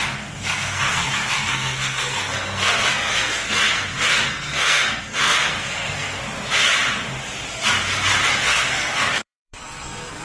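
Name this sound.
broom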